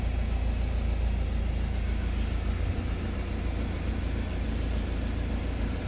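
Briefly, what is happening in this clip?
Ford Transit Custom van's diesel engine idling steadily, a low hum heard from inside the cab.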